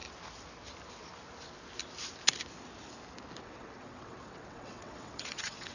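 A match struck on a matchbox: a couple of small scrapes and then one sharp crack as it strikes, about two seconds in, against a faint background. A few brief soft hissing rustles near the end.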